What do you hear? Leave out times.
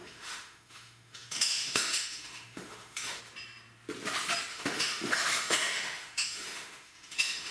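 Metal tubes and parts of a portable motorcycle tire changer clinking and clanking repeatedly as the stand is taken apart and the pieces are packed into its carry bag.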